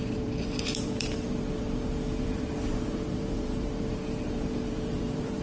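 Two small sharp metallic clicks about half a second in, a moment apart, from a small 3Cr13 stainless steel folding pocket knife's blade swinging open and locking. A faint steady hum underneath.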